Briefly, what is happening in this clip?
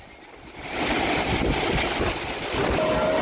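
Train running on rails.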